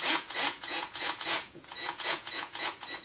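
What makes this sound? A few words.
cordless drill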